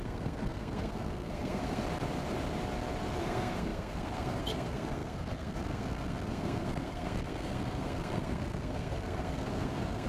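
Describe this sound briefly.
Honda GTR 150 motorcycle's single-cylinder engine running at a steady cruising speed, under heavy wind buffeting on the microphone while riding.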